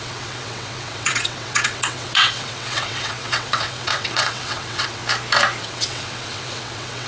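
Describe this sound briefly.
Small screwdriver working the screws of an adapter on a filter wheel, making light, irregular metallic clicks and ticks in clusters as it seats and turns in the screw heads. A steady low hum runs underneath.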